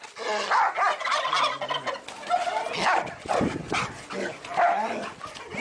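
A chicken squawking in a run of short, loud, irregular calls, mixed with a dog barking.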